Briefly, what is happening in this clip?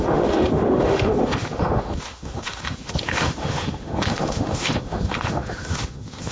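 Footsteps crunching and scuffing over loose stones and gravel on a dry rocky lakeshore, an uneven run of short crunches with low rumbling swells between them.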